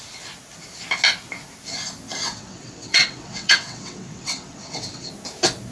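Wooden toy train track pieces being handled and fitted together: a few faint, sharp wooden clicks a second or two apart, otherwise near silence.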